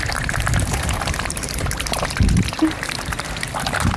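Ducks dabbling their bills in a pool of icy slush and water: a steady patter of small splashes, trickles and clicks. A low thump comes a little past halfway.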